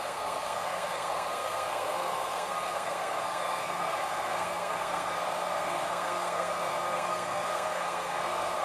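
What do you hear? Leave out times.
Electric hair dryers blowing steadily: first a quieter rush of air.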